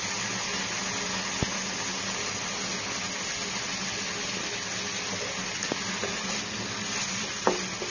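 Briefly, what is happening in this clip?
Julienned carrots and green peppers sizzling as they stir-fry in a wok, with the small scrapes and taps of a spatula stirring them.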